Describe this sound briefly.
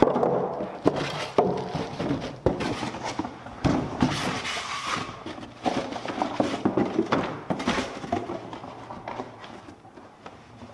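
Cardboard box and styrofoam packing being handled and pulled apart, with irregular rustling, scraping and crackling and a few sharp knocks.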